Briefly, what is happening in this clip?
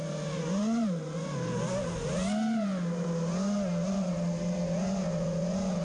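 FPV quadcopter's electric motors and propellers whining steadily, the pitch rising and falling with the throttle.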